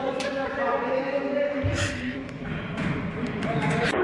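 Men's voices talking and calling, with a sharp knock-like thud about halfway through and a few light clicks near the end.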